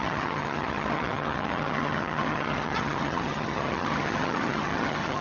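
Steady outdoor background noise: an even, continuous rush with a low rumble underneath and no distinct events.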